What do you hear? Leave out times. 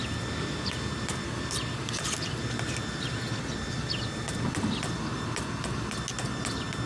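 Metal spoon clinking and scraping against a metal camping pot while thick tomato curry is stirred.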